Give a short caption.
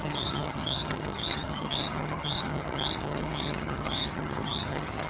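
A garden-railway model train running along its track with a steady rolling noise.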